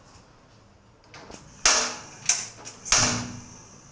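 Three sharp knocks in the kitchen, about two-thirds of a second apart, each ringing out briefly.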